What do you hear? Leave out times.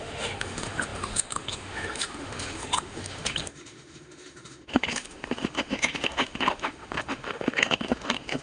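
Close-miked chewing and biting of snacks, starting with a vegetable-stuffed sausage, heard as dense runs of small wet clicks.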